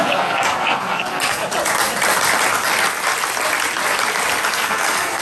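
Audience applauding: many hands clapping, the clapping growing fuller about a second in.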